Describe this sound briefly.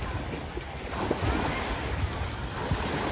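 Small waves washing up and breaking on the shore in steady swells, with wind buffeting the microphone.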